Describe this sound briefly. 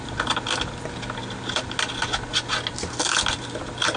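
Chef's knife chopping bok choy stalks on a plastic cutting board.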